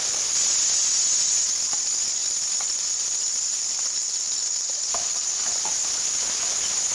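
Crushed garlic sizzling in hot oil in an aluminium pot: a loud, steady, high hiss, with a few faint taps of the wooden spoon stirring it.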